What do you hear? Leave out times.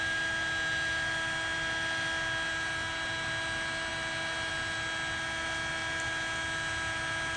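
Electric heat gun running steadily on its highest setting: an even rush of blown air with a steady whine from its fan motor.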